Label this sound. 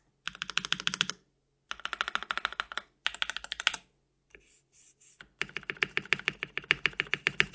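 mechanical keyboard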